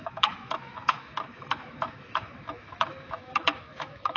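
Plastic spoon stirring a drink in a glass jug, clicking against the glass sides about three times a second.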